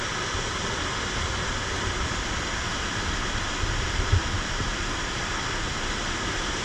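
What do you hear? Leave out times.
Waterfall and river rapids rushing steadily, with occasional low thumps on the microphone.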